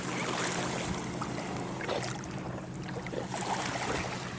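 Lakeshore ambience: small waves lapping against a grassy bank over a steady low hum, with a single sharp knock about two seconds in.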